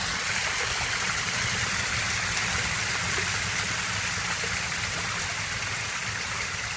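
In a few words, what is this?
waterfall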